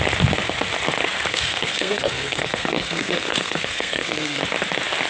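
Rain pattering steadily, a dense, irregular spatter of drops hitting a surface.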